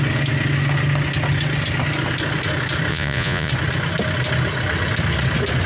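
Toothbrush scrubbing oily sludge off the exposed valve springs of a 4D56 diesel head: a light, regular ticking about three times a second, over a steady low engine hum.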